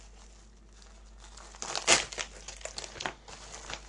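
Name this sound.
plastic packaging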